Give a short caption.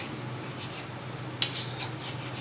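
A knife cuts a sheet of rolled paratha dough into strips on a countertop: faint scrapes of the blade through the dough, with a few light taps against the counter.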